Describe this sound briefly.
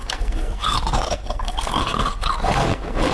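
A person biting and chewing bars of carbonated ice: a continuous run of crunching and crackling, close to the microphone.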